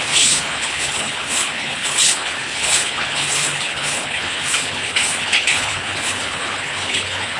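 Rain falling in a strong wind: a steady hiss with frequent brief, sharper splashes of drops.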